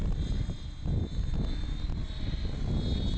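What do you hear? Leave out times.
RC helicopter in flight, its motor and rotor giving a steady high whine. A heavy rumble of wind on the microphone lies under it.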